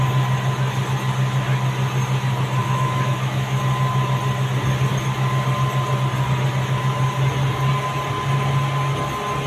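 Twin Honda 225 four-stroke outboard motors running steadily at speed, a loud even drone with a rush of wake water and wind over it.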